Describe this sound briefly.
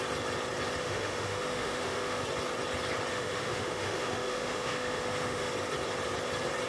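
Aquarium air pump and filter running, a steady hum under an even hiss of water and air.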